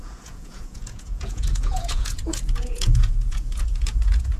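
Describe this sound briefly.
Small dog's claws clicking and pattering on wooden deck boards as it walks across, with a few short high calls.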